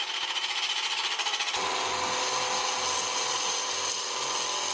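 A turning tool cutting into a spinning segmented maple and walnut blank on a wood lathe, turning it into a cylinder: a steady, rough shearing hiss with a fast flutter. About two seconds in the sound changes abruptly, and a steady hum joins under the cutting.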